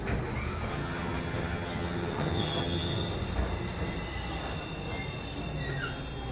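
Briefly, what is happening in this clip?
Tobu Ryōmō limited express electric train pulling into the platform and slowing to stop, with a steady low rumble of wheels on rail.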